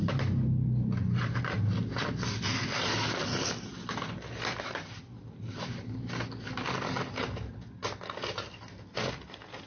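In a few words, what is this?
packaging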